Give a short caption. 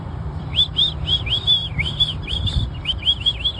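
Northern mockingbird singing.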